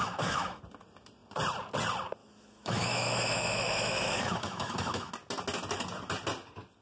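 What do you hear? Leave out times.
Personal single-serve blender blending an Oreo milkshake of cookies, milk and ice cream.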